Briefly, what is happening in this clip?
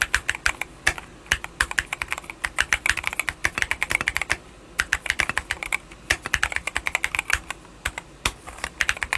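Typing on an Akko MOD007 mechanical keyboard with an FR-4 plate, Novelkeys Silk Black linear switches and PBT XDA keycaps, modded with a tempest mod, force break mod, plumber's tape and polyfill. Fast runs of keystrokes are broken by a few short pauses.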